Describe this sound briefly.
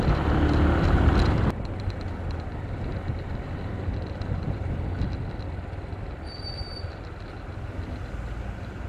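Motorcycle running on the road, heard through heavy wind rush on the bike-mounted microphone.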